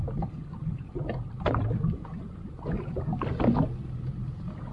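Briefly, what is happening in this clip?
Fishing boat's engine running with a steady low hum.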